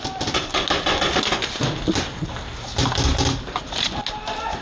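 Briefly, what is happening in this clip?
Paintball gunfire: irregular volleys of rapid sharp pops.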